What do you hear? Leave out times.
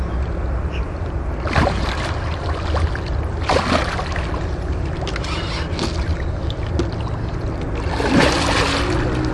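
Hooked beluga sturgeon thrashing at the water's surface as it is played in close.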